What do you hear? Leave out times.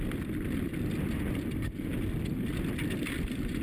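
Wind rumble on a helmet camera's microphone and tyre noise as a mountain bike descends a dirt trail at speed.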